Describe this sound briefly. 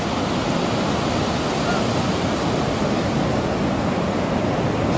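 Ocean surf breaking on a beach: a steady rushing noise that holds an even level throughout.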